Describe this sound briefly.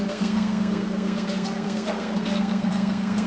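A steady low hum runs throughout, with faint scattered clicks and light splashing as a steel connecting rod is handled and washed in a metal basin of liquid.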